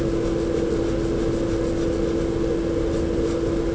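A steady low hum over background hiss, with the faint scratch of a pen drawing a curve on paper.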